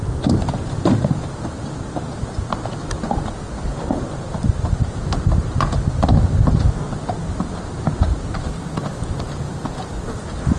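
Palomino Quarter Horse gelding's hooves clopping on hard, stony ground, as a scatter of light, irregular knocks.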